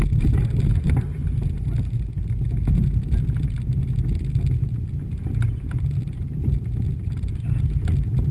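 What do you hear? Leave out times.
Mountain bike rolling over a rough dirt and gravel road, picked up by a camera mounted on the bike: a steady low rumble of tyre noise and frame vibration.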